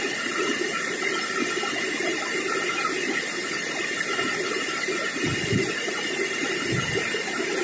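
River water flowing steadily over rocks, with two soft low thumps, one a little after halfway and another about a second later.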